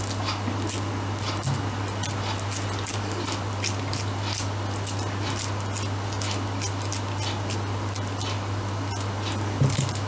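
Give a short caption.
Hands squeezing and pressing raw chicken mince around a flat knife blade: sticky squelches and irregular small clicks and taps, over a steady low hum.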